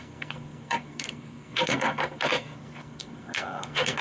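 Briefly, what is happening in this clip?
Tech Deck fingerboard being flicked and landed on a wooden tabletop.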